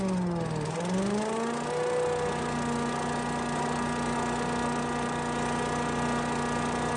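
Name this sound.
small engine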